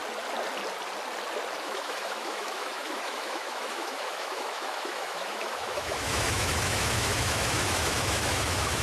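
Steady rushing water, fairly soft at first. About six seconds in it switches to the louder, fuller rush of a large waterfall cascading down rock, with a low rumble underneath.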